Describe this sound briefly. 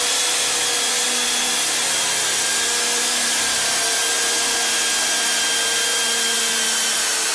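Handheld electric core drill with a 125 mm core bit spinning up and cutting into a plastered wall, its motor whine steady and sagging slightly under load, without hammer action.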